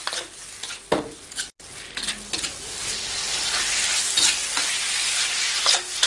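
Lamb slices and scrambled egg sizzling in a hot wok while a metal ladle stirs and scrapes them, with short scrapes and knocks of metal on the wok every second or so over the steady sizzle.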